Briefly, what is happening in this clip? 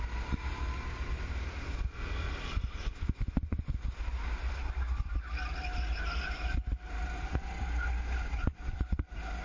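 Go-kart engine running at speed, heard from on board, its pitch dropping and climbing again as the kart slows for corners and accelerates out, over a heavy rumble of wind and vibration on the camera.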